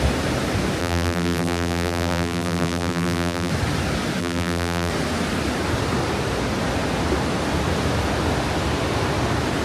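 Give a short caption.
Steady rushing outdoor noise, even and without distinct events.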